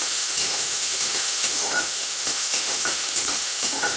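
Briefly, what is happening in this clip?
Chopped onion, tomato and dry red chilli frying in oil in a kadai, sizzling steadily while a spoon stirs them, scraping and clicking against the pan at irregular moments.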